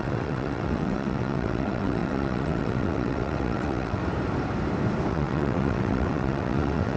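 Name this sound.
ambient rumble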